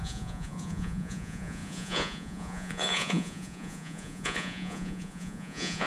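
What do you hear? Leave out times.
Scattered light metallic clicks and clinks of hand tools and parts being handled on a Ducati 1198 engine during timing-belt fitting.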